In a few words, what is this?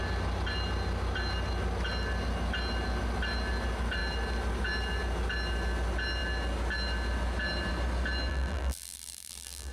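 diesel locomotive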